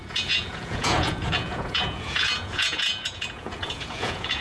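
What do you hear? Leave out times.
Metal hand tools and bolts clinking and clicking in irregular knocks as a stainless steel arch base plate is bolted down.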